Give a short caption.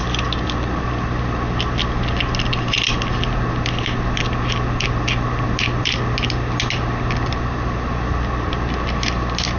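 Plastic suction-cup camera mount being handled: irregular sharp clicks and taps as its hinged arm, ball joint and knobs are turned, in scattered clusters over a steady background hum.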